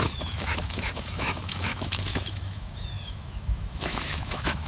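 A dog digging in soil with its paws, an irregular run of quick scrapes and scuffs of dirt. Crickets chirr steadily behind.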